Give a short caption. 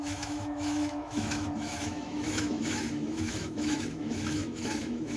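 Bullworker exerciser being compressed and released over and over during crunches.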